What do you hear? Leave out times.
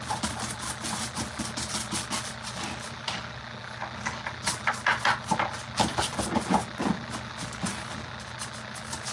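Workbench handling noises: small clicks and taps from paint brushes and bottles.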